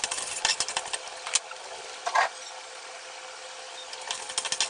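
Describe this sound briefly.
Metal slotted spoon scraping and stirring unpopped popcorn kernels around an aluminium kadai.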